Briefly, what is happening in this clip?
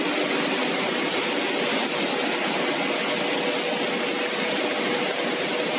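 CPP three-layer co-extrusion cast film line running: a loud, steady rushing roar from its blowers and electric motors, with a constant humming tone. The noise does not change throughout.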